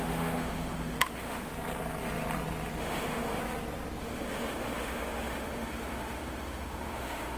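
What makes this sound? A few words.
softball bat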